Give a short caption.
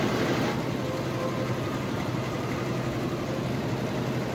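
Richpeace automatic sewing and perforation machine running, a steady dense mechanical clatter from its needle heads working over the leather.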